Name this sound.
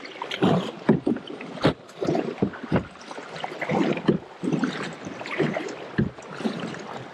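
kayak paddle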